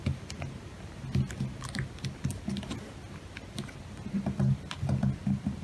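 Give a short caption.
A sheet of origami paper being folded and creased by hand on a tabletop: faint, irregular crinkles, taps and rubbing, bunched into a few busier stretches.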